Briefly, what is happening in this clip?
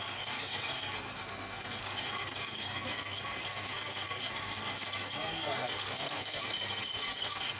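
Tibetan chak-pur, ridged metal sand funnels, being rasped with a metal rod drawn along their ridges. The vibration trickles coloured sand out onto a sand mandala. Several of them rasp at once in a continuous, fine scraping.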